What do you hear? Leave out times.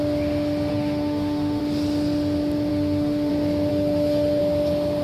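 ShopBot CNC router spindle running: a steady whine with a fainter overtone over a rushing machine noise, with a few faint ticks.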